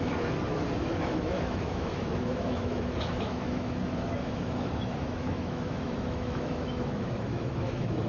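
Steady loud rumble with a low hum from machinery around the aircraft door and jet bridge, and a few faint clicks about three and a half seconds in.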